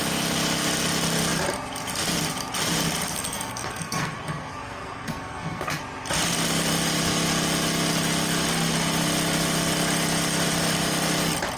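EMEL M2 direct-drive industrial sewing machine stitching fabric at speed. It runs steadily for about two seconds, then in short stop-start spurts, then steadily again for about five seconds before stopping near the end.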